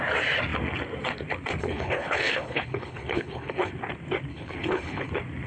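Close-miked chewing of a mouthful of spicy shrimp sambal, with lips closed: a run of short wet mouth clicks and smacks, roughly two or three a second.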